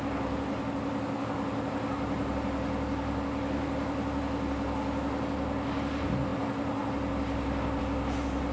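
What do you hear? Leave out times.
Steady mechanical hum: one constant droning tone over a low rumble, unchanging.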